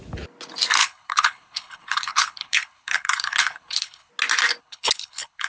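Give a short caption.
Wooden toy cookware (pot, lid, plates, utensils) clacking against itself and a plastic storage bin as it is packed in: a run of light, irregular clicks and knocks.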